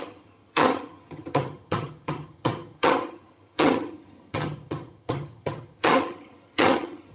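Acoustic guitar played in sharp, percussive strummed chord strokes, each ringing briefly and dying away, in an uneven syncopated rhythm of about two to three strokes a second, some strokes much louder than others.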